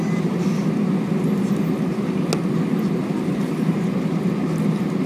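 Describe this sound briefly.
Steady low drone of an Airbus A320's engines and airflow heard inside the passenger cabin while the airliner taxis before takeoff, holding an even level with no spool-up.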